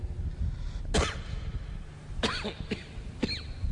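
A man coughing into a microphone, three coughs about a second apart beginning about a second in, over a steady low rumble.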